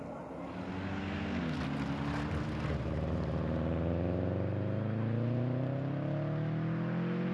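Subaru Liberty RS Turbo's turbocharged flat-four engine accelerating hard. Its pitch drops about one and a half seconds in, then climbs steadily.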